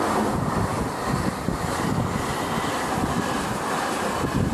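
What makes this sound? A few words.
freight train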